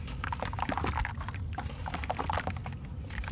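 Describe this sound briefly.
Dry sand-and-cement chunks crumbled by hand into a basin of water: irregular gritty crunches as the lumps break, with grains and pieces pouring and splashing into the water. A steady low rumble sits underneath.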